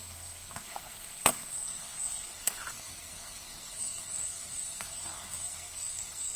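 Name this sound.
animal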